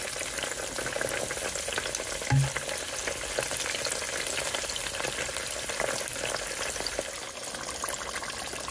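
Egg rolls deep-frying in hot peanut oil in a Fry Daddy deep fryer, turned with metal tongs: a steady sizzle with fine crackling pops. A single short low knock about two seconds in.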